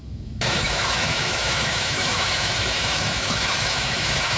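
Potato and taro pieces sizzling in hot oil and spices in an aluminium karahi while a metal spatula stirs them. The loud, steady sizzle starts suddenly about half a second in, after a faint, quieter background.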